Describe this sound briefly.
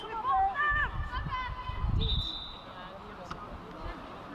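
Players shouting on a football pitch.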